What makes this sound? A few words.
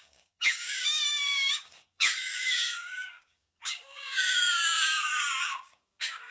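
cat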